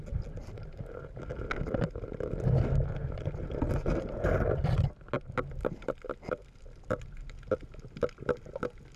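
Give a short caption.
Underwater sound picked up by a camera in its housing: a muffled wash of water and bubbling.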